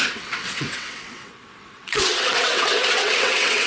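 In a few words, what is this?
air cannon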